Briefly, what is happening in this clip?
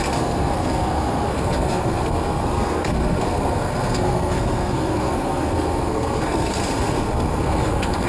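Wind rumbling on the microphone over the open water.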